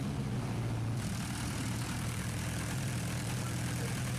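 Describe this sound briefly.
Lada four-cylinder engine running with no crankshaft bearings fitted, idling steadily without audible knocking.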